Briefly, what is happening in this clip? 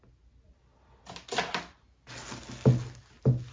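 Packaging being unwrapped by hand.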